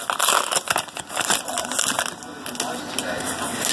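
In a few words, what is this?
card pack wrapper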